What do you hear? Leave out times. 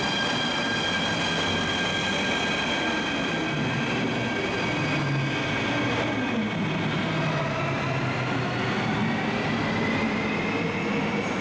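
Athens Metro train pulling out of an underground station: the electric traction motors whine upward in pitch as it accelerates away, over a steady rumble of wheels on rail.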